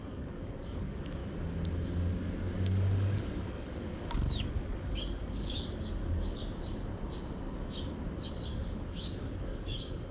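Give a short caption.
Eurasian tree sparrows chirping.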